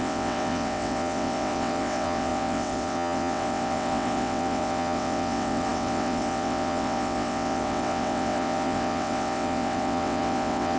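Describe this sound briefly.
SCM Morbidelli CX100 CNC panel machine cutting a melamine chipboard panel: the spindle runs with a steady whine over a dense rush of cutting noise.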